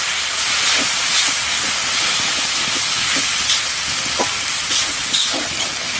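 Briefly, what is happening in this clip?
Water poured into hot oil and spice paste in a metal kadai, sizzling hard: the hiss starts suddenly as the water goes in and stays steady while a spatula stirs the paste.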